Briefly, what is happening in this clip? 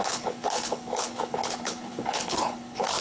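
Screwdriver driving a screw into the rocker's frame.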